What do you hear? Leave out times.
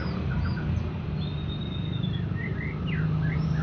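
Caged songbirds chirping and calling in short notes, slurred phrases and whistles, over a steady low hum of road traffic.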